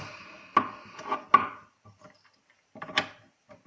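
Black plastic tripod head and a mounting platform being handled and fitted together: a few sharp plastic clicks and knocks with rubbing and scraping between them.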